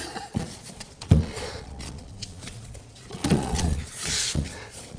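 Click-lock engineered hardwood planks being handled and pressed into place on foam underlayment: wood rubbing and scraping, with scattered light knocks and a dull thump about a second in.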